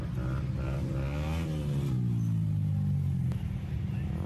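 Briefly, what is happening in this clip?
High-performance vehicle engines revving loudly, pitch sweeping up and down several times over a steady low engine note.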